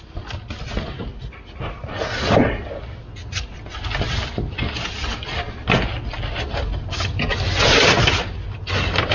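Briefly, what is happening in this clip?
Scattered clicks, knocks and scrapes of hands and tools working on parts in a pickup's engine bay as a part is taken off.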